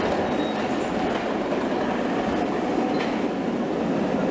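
An articulated streetcar passing close by on street track, its wheels running on the rails with a steady, loud rumble.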